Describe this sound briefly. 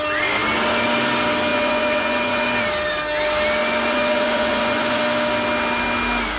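High-speed electric power tool working wood.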